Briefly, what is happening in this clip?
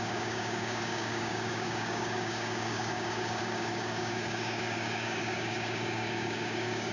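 Heavy diesel farm machinery engine running steadily under harvest load.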